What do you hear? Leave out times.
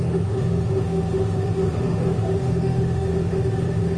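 Airliner's engines running with a steady, even drone, heard from inside the passenger cabin as the aircraft rolls along the runway.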